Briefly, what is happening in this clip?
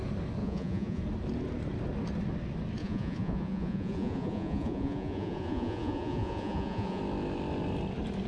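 Road traffic: motor vehicle engines running close by, their pitch rising and falling several times as vehicles speed up, slow down and pass.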